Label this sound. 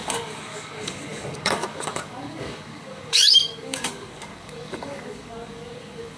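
bird nestling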